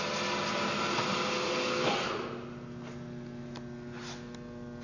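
Kalamazoo horizontal bandsaw running through its automatic cycle: a louder mechanical whir for about two and a half seconds, then a quieter steady hum with a few light clicks.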